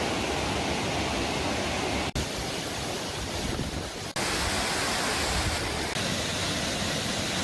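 Waterfalls pouring down rock into pools: a steady rush of falling water. It cuts out for an instant twice, about two and four seconds in, and changes slightly in tone after each break.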